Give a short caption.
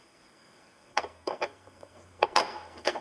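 Sharp clicks and light taps of a cable lug and an inline fuse holder being handled and fitted as a red power cable is fed through and connected, coming in several quick clusters.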